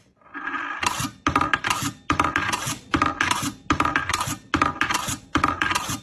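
Steel ball of a desk toy rattling as it runs around its metal ring. It starts about a second in and goes on as a string of quick clattering bursts with short breaks between them.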